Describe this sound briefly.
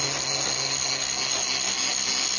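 Angle grinder grinding rusty steel railroad spikes, its motor whine shifting as the disc bites.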